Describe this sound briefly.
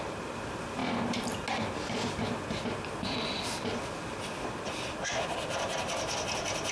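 Flat watercolour brush scrubbing across wet watercolour paper in a series of short strokes, lifting paint back out. There are a couple of faint ticks between the strokes.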